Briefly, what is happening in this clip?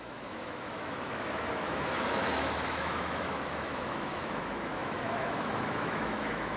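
Street traffic.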